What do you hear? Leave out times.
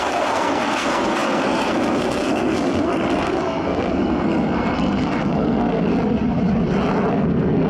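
F-16V fighter's Pratt & Whitney F100 turbofan at high power, a loud continuous jet roar as the aircraft climbs.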